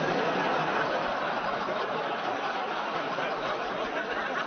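Studio audience laughing at a punchline. The laughter breaks out all at once and holds at a steady level.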